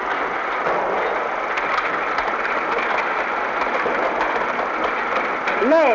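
Steady mechanical clatter of workshop machinery with faint scattered clicks, heard through the muffled, narrow sound of an old film soundtrack.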